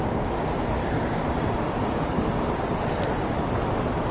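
Steady rushing of a river flowing over rocks, with wind on the microphone.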